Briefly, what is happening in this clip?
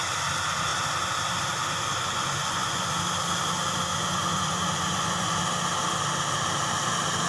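Crawler bulldozer's diesel engine running steadily as it pushes and levels soil, with an excavator working close by.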